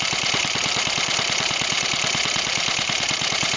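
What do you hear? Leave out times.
Suffolk 75cc two-stroke engine running steadily with a rapid, even firing beat, driving a small air compressor.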